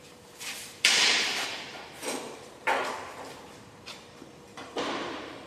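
Arc welder laying three short tack welds on sheet steel, each a crackling burst of about a second that starts sharply and tapers off.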